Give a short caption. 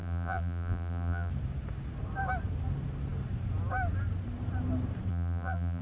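A flock of Canada geese honking faintly in flight.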